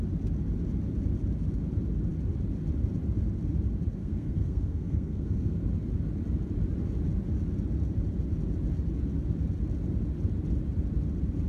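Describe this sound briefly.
Boeing 737 cabin noise heard from a window seat over the wing while the jet taxis.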